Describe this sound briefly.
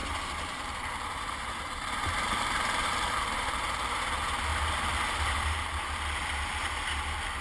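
Racing kart engine running hard on track, its note swelling and easing as the kart accelerates and slows through corners, over a heavy low rumble.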